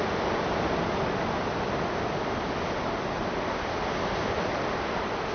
General Rock, Lüdao Township - Waves
Waves, On the coast
Zoom H2n MS +XY